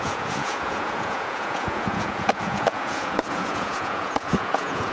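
Hands working a lump of dough bait on a steel plate, with about five sharp clicks and taps against the plate between two and a half and five seconds in, over a steady rushing hiss.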